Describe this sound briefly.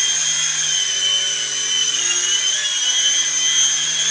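Small remote-control toy helicopter's electric motors whining and rotors whirring as it lifts off and flies.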